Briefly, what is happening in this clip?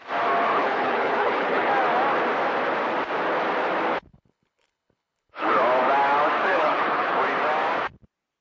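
CB radio receiver picking up weak distant transmissions: a garbled voice through static.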